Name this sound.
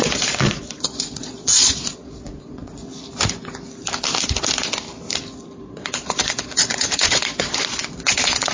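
plastic wrapper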